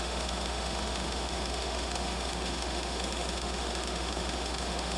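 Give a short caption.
Steady machine hum and whir with a low electrical-type hum under it, unchanging throughout.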